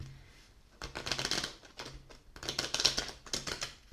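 A deck of oracle cards being riffle-shuffled twice. Each riffle is a rapid run of card clicks about a second long.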